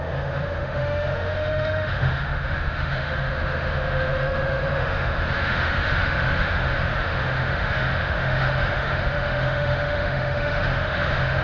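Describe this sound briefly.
Honda X4's inline-four engine pulling up through the gears, its note rising.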